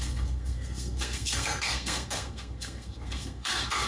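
Oracle cards being shuffled by hand: a quiet, irregular run of quick card flicks and rustles, with a couple of louder ones near the end.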